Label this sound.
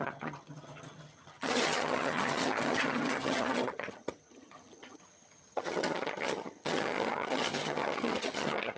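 rocks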